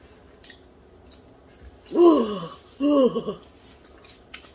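A woman's voice giving two loud moans about two and three seconds in, each falling in pitch, acting out a man's orgasm.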